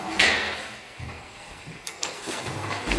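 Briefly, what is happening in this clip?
Metal landing door of an original Zremb passenger lift: the handle latch clicks and the door is pulled open.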